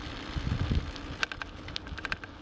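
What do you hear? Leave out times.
Handling and movement noise from a handheld camera carried along a rough paved path.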